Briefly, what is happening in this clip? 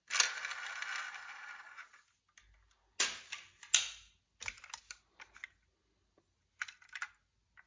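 Die-cast toy cars clicking and clattering against each other and the box as they are handled and set down: irregular sharp clicks and short rattles.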